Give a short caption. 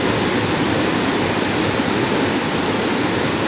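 Water of Havasu Creek rushing steadily over small step cascades, an even, unbroken loud noise of white water.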